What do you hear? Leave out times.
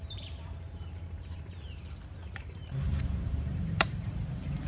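A few sharp knocks: hollow fired-clay bricks set down against one another.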